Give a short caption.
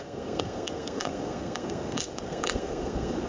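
Wood fire crackling.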